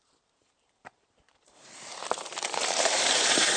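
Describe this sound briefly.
Gravel sliding off the bed of an electric tipping trailer over its opened drop side. Two sharp clicks come first.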